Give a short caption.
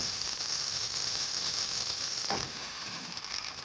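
Oil sizzling and crackling in a hot frying pan.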